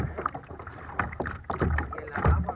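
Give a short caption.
Choppy water slapping and sloshing against a kayak close to the microphone, in quick, irregular splashes.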